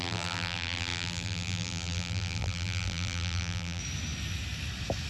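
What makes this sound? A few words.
turboprop aircraft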